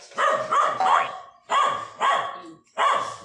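Dog barking repeatedly, about eight sharp barks in quick pairs and threes.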